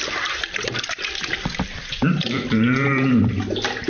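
Liquid sloshing and swirling as a long spoon stirs mead must in a plastic fermenter bucket, with small knocks of the spoon against the bucket. About two seconds in, a man's drawn-out voice joins it, rising and then falling in pitch.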